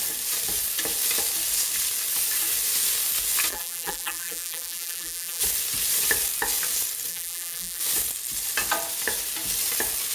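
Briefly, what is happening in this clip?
Sliced shallots and onion sizzling in hot oil in a metal pan, with a spoon scraping and knocking against the pan many times as they are stirred and sautéed.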